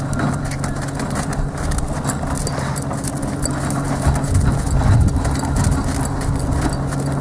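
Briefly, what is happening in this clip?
A horse trotting on a sand arena: soft, irregular hoofbeats with small knocks and jingles of tack. A steady low hum runs underneath.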